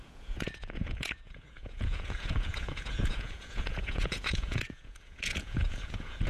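Someone running through brush and under trees. Irregular sharp snaps and knocks, several of them loud, come over a low rumble and rustle from the jolting body-worn camera.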